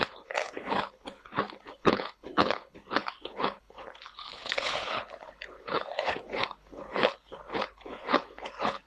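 Close-miked biting and chewing of frost-coated, powdery refrozen ice chunks: a steady run of sharp, crisp crunches, about two a second.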